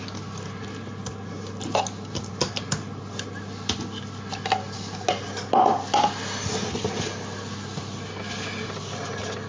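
Soft, wet handling sounds of a spatula spreading wild garlic pesto over rolled yeast dough, and of the dough being handled. These are faint scrapes and light clicks, with a louder cluster about five and a half seconds in. A low steady hum runs underneath.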